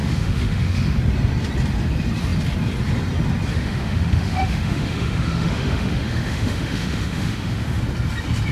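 Double-stack intermodal freight train's loaded well cars rolling past on steel rails, a steady low rumble of wheels on track with faint clicks and brief faint high-pitched tones above it.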